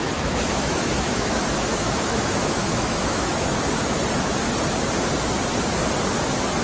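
Waterfall pouring with great force, a steady even rush of falling water, its flow swollen by the previous day's rain.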